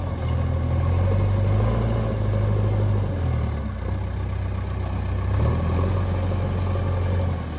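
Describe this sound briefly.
JCB backhoe loader's diesel engine running under working load, its note rising and falling several times as the front bucket scoops soil and lifts it.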